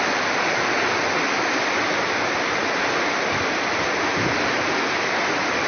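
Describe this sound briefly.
Water rushing through a river sluice gate at full flow, a steady, unbroken rush.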